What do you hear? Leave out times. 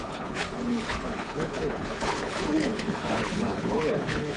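Indistinct, low voices of several people talking quietly in the background, with no clear words.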